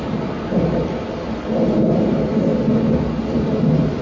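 Low, thunder-like rumble in a dance performance's recorded soundtrack, swelling and ebbing in waves.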